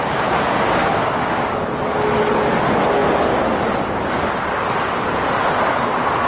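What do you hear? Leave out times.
Steady roar of busy motorway traffic: the tyres and engines of trucks, vans and cars going past at speed blend into one continuous noise, with no single vehicle standing out.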